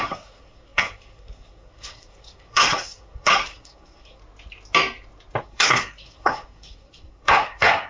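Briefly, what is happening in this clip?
Wooden spoon stirring chopped tomatoes in a stainless steel pot, scraping and knocking against the pot: a few scattered strokes.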